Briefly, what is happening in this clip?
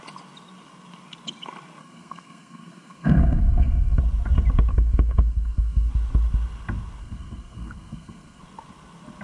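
Wind buffeting the camera microphone.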